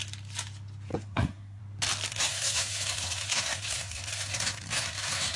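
Plastic herb packet crinkling and rustling as it is handled and opened, starting about two seconds in after a few light knocks.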